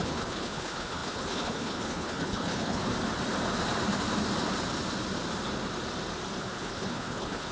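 High-pressure water jets of a Laserwash touchless car wash spraying onto the windshield and body, heard from inside the car as a steady rushing hiss. The spray starts suddenly, right at the beginning.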